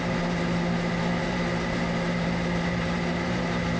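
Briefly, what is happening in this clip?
Steady hum and hiss: a low drone with a fainter high whine above it, holding the same pitch and level throughout.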